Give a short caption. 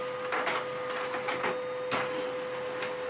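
Desktop laser printer running as it prints, a steady whine with irregular clicks and clacks.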